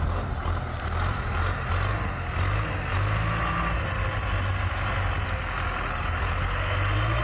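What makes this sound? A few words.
tractor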